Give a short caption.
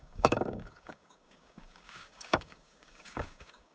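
A hiker's footsteps on a trail.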